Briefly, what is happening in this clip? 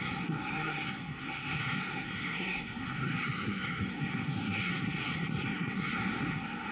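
Steady rumbling, hissing din of an airfield in the rain, with an aircraft engine running and a faint steady whine.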